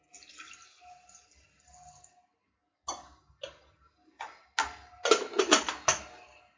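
Water poured into an aluminium Pigeon pressure cooker over cut green bananas. About two and a half seconds in come sharp metal clicks and clanks, loudest in a cluster near the end, as the lid is fitted and shut.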